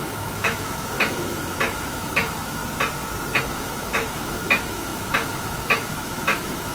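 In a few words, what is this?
ticking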